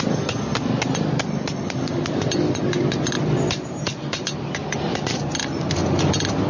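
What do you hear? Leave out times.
Hammer blows on red-hot leaf-spring steel on an anvil while a billhook blade is forged.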